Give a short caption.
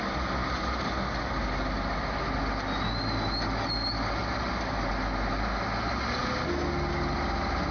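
Diesel engine of a Clark Ranger wheeled log skidder running steadily as the machine drives slowly up onto a lowbed trailer.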